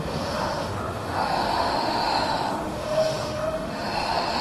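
A woman's audible breathing, a few slow breaths in and out through the nose and mouth while she holds a yoga pose.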